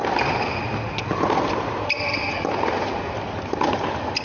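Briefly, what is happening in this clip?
Tennis rally on a hard court: a string of sharp ball strikes off the rackets and court, with short high shoe squeaks as the players move between shots.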